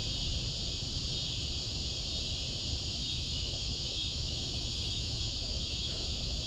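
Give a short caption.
Steady chorus of crickets and other insects, a high even trill that does not change, over a low steady rumble.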